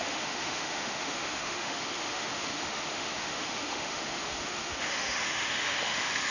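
Small mountain stream running and splashing over rocks, a steady rush of water that turns a little louder and brighter about five seconds in.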